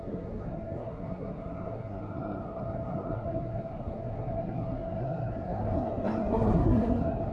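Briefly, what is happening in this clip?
Odakyu Series 1000 electric train with SiC-MOSFET VVVF traction control running, its traction-motor whine climbing slowly in pitch and growing louder as the train gains speed.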